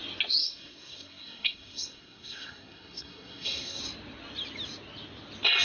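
A bird chirping a few short rising chirps. Cut jackfruit pieces are handled in a steel bowl with light knocks, and there is a louder rustling scrape near the end.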